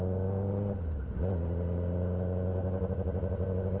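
2021 Kawasaki ZX-10R's inline-four engine accelerating hard. The revs climb in first gear, break off about a second in as it upshifts to second, then climb again.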